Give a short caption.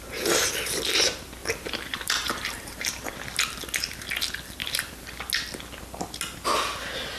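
A person biting and chewing a boiled potato chunk coated in seafood sauce, with many short wet mouth clicks scattered throughout.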